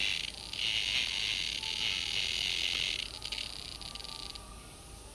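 A cicada held in fingers gives a loud, steady, high-pitched buzzing call, its alarm call at being handled, with a short break just under half a second in. It then falters into stuttering pulses and stops about four and a half seconds in.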